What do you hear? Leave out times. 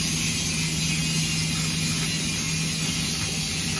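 Steady low machine hum with a constant hiss, unchanging throughout.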